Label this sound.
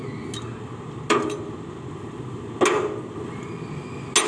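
wrench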